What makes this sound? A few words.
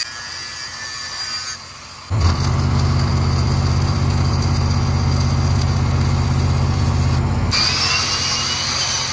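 welder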